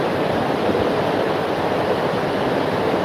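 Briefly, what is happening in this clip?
Steady, even rushing noise like air blowing across a microphone, with no distinct tones.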